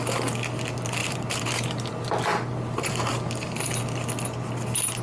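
Small metal hardware parts in plastic bags clinking and rustling as they are handled and set down: a scatter of light clicks and crinkles over a faint steady low hum.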